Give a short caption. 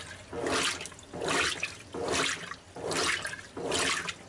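Mueller Energy 8 kg top-load washing machine in its wash cycle, the agitator churning a load of whites back and forth in the water.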